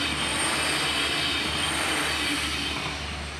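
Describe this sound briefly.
Alstom Coradia LINT 81 diesel multiple unit passing over a level crossing.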